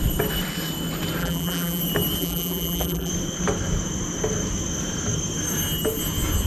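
Steady, high-pitched drone of forest insects, with irregular soft footsteps on the trail.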